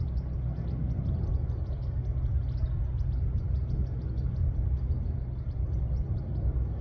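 Steady low outdoor rumble with many short, high-pitched chirps scattered over it.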